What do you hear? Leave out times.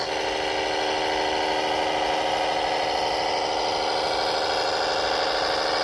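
Radio-controlled model tractor driving while it tows a loaded low-loader trailer: a steady mechanical whine from its drive. The whine jumps abruptly in pitch and loudness several times.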